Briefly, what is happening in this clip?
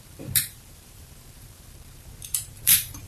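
Small plastic Lego bricks clicking and tapping as they are handled on a wooden tabletop and pressed together: a few scattered clicks.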